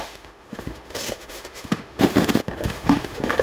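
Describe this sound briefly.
A cardboard shipping box opened by hand.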